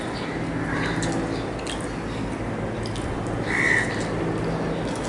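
Soft eating sounds of a man tearing luchi (puffed fried flatbread) by hand and chewing it, with faint wet mouth clicks, over a steady low electrical hum. A short higher-pitched sound comes about three and a half seconds in.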